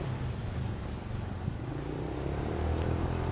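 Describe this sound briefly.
Road traffic.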